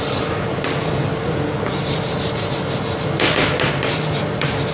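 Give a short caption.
Chalk writing on a blackboard: faint scratching strokes with sharp taps of the chalk against the board.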